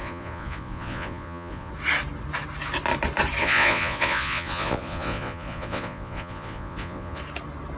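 Pages of DC's Absolute Planetary, an oversized hardcover comic book, being turned by hand: paper rustling, with a few sharp paper flicks and slaps about three to four seconds in, over a faint steady hum.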